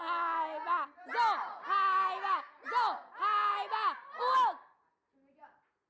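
A group of young voices shouting a drinking toast together in unison: a string of loud chanted shouts that break off about four and a half seconds in.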